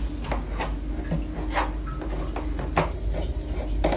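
Hard plastic playset parts of a Barbie tiki hut clicking and knocking together as the frame pieces are fitted: a handful of sharp, irregularly spaced clicks.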